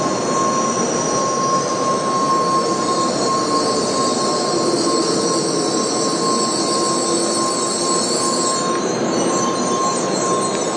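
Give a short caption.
Tokaido Shinkansen train pulling into the platform and braking to a stop.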